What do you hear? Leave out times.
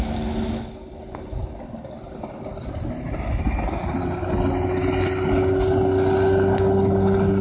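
A small motorboat's engine running steadily at speed.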